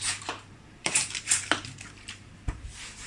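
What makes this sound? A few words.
rustling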